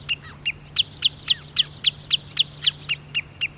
I made this recording simultaneously with John, ca 50 meters from his mics. My mics were appointed east or north. I hoped that a wader we saw earlier, will come near mics. He did, but maybe too near :) In Johns recording the piping of the wader is not so loud.